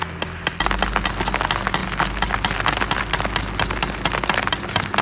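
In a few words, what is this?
dry leaves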